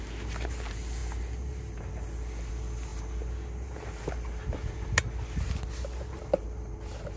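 Hands handling a chainsaw: light knocks and rustling over a low steady rumble, with two sharp clicks about five and six and a half seconds in.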